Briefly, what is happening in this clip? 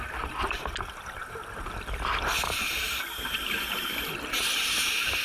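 Scuba diver breathing through a regulator, heard underwater.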